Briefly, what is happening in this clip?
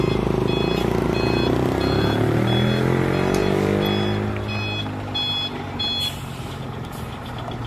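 Heavy trucks driving past close by on a rough road, their diesel engines rumbling steadily.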